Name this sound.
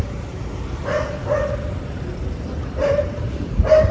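dog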